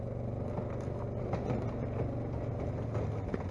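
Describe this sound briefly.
A motor vehicle's engine running at a steady hum.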